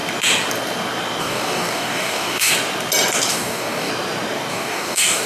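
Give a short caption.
Zip tie tails being snipped off with side cutters.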